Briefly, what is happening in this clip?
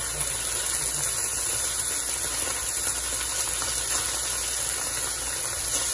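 Lamb steaks sizzling in hot oil in a frying pan, a steady crackling hiss, with a few light clicks as the pieces are turned over.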